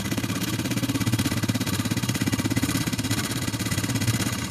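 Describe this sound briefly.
Wood lathe running while a hand-held carbide turning tool cuts an off-center-mounted padauk disc: a fast, even rattle over a low hum.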